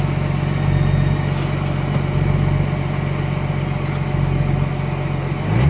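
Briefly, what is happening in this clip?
Nissan Skyline R34 GT-t's turbocharged RB25DET straight-six idling steadily.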